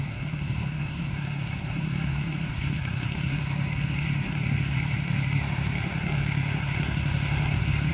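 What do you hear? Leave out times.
New Holland 4710 Excel tractor's three-cylinder diesel engine running steadily under load as it pulls a rotavator through flooded mud.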